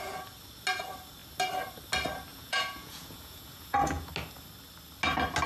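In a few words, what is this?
wooden spoon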